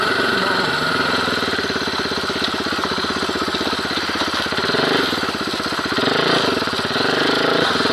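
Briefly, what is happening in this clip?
Dirt bike engine revving up and easing off again and again as it is ridden along a rough trail, heard from a helmet-mounted camera.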